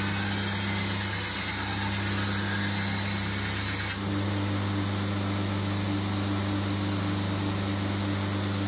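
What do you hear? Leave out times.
Belt grinder's electric motor running with a steady hum while the edge bevel of a steel sabre blade is ground on the abrasive belt.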